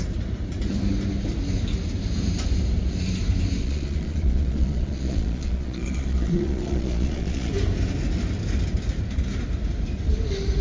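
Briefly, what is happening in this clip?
Manifest freight train's boxcars and tank cars rolling past: a steady low rumble of steel wheels on rail, with scattered clicks and knocks from the wheels and couplers.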